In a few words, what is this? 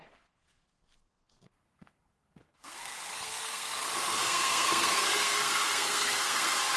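power saw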